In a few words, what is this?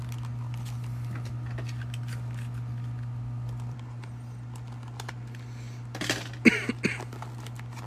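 card pack wrapper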